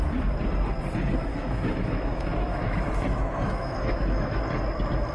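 Distant fireworks barrage: a continuous low rumble of many overlapping booms with rapid crackling on top.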